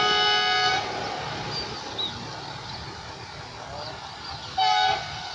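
Distant diesel locomotive's multi-tone air horn: one long blast that stops about half a second in, then a short toot near the end.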